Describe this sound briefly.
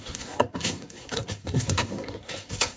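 Cardboard packaging being handled: box flaps unfolded and folded back.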